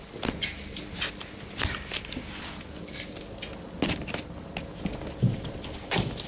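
A few sharp knocks and taps on a laminate floor, spaced a second or two apart, with faint rustling between.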